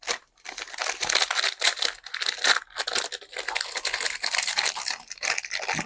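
Plastic wrapper of a chocolate bar being torn open and crinkled: a dense, irregular crackling rustle that starts about half a second in and keeps going.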